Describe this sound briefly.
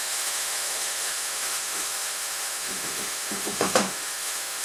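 Ground beef and tomato sofrito sizzling in a non-stick frying pan, stirred with a silicone spatula.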